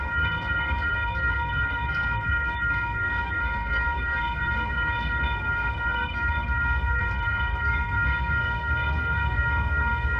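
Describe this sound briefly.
Railroad grade-crossing bell ringing in a quick, steady repeating pattern. Under it.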